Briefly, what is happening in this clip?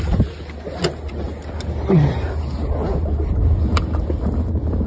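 Low steady hum of a car's running engine heard inside the cabin, with a few sharp clicks and knocks scattered through it as things are handled.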